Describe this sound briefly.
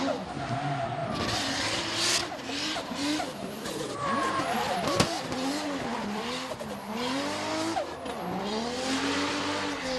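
Drift car engine revving hard, its pitch climbing and dropping again and again, with tyres squealing and skidding through a long smoky slide.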